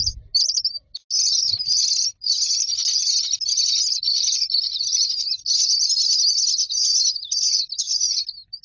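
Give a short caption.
Common myna nestlings begging for food.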